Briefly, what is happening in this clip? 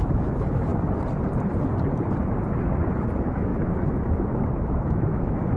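Steady, muffled rush of river water heard underwater, with a few faint scattered ticks.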